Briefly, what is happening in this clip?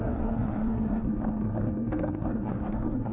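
X-PRO Fiji 200cc scooter engine running steadily as the bike rides along a dirt path, a constant low drone over loud riding noise.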